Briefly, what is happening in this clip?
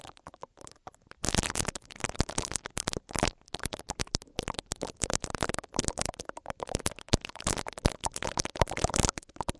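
Silicone bristle ear-pick brushes twisting and rubbing right inside the grilles of a stereo microphone's two capsules, giving dense, crackly scratching with a few short pauses.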